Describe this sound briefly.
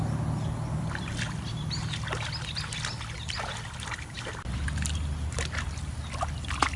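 Wading through a shallow muddy pond: water sloshing and swishing around the legs.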